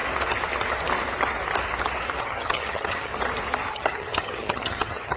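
Audience applauding, a dense patter of many hands clapping that slowly dies down toward the end.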